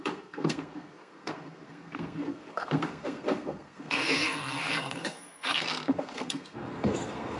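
Ridgid cordless driver running for about a second and a half in the middle, driving a screw into the sheet-metal cabinet of a new air handler. Before and after it come scattered clicks and knocks of handling, with a loud knock near the end.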